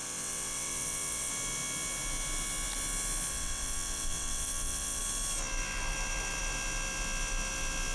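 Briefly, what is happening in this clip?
Small ultrasonic cleaning bath running with a steady hum and several steady high tones that change a few times.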